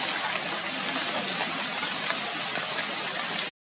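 Steady rain falling, an even hiss with a few faint drip ticks, cutting off abruptly near the end.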